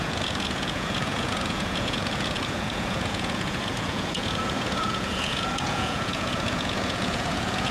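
Motorcycle engine running steadily under a constant rush of road and wind noise, with a faint engine note drifting in pitch and a few sharp clicks in the second half.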